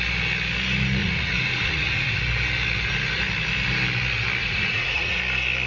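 Handheld electric car polisher with a foam pad running steadily on the paint of a car door, a low motor hum under a higher whine. It is working compound into the paint to cut out bird-dropping damage.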